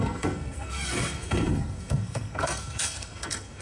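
Diamond-plate aluminium truck-bed toolbox being opened: handling rattles, a brief squeal about a second in, and two sharp metallic clicks near the end as the drop-down lid comes open on its chains.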